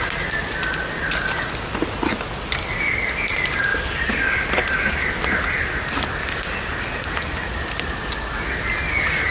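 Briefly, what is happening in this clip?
Birds calling in stretches of warbling chatter, with a few sharp clicks scattered through and a steady low rumble of outdoor background.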